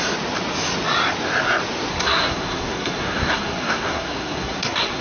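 A person biting and chewing juicy watermelon: short, wet crunching and smacking sounds, with a few sharp clicks.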